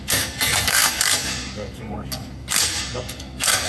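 Cordless impact wrench running lug nuts onto a rear wheel. It hammers in several short bursts during the first second or so, then once more before the middle and once near the end.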